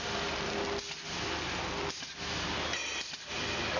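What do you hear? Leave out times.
CW-800ZD die-cut handle plastic bag making machine running.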